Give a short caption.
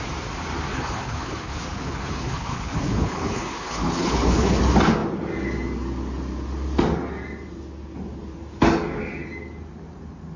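Shacman dump truck's diesel engine running under load to power the tipper while its raised bed sheds gravel, a dense rushing noise over a wavering engine tone.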